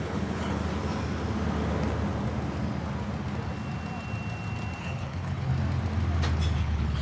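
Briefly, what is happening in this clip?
Steady low rumble of street traffic, city background noise.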